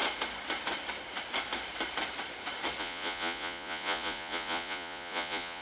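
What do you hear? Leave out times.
Freight train of empty open-top coal wagons rolling past. The steel wheels clatter over the rail joints in a fast, continuous clickety-clack.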